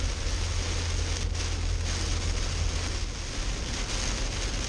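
Heavy rain hitting a Jeep's windshield and roof as it drives on a wet road, heard from inside the cab, over a steady low rumble of road and engine.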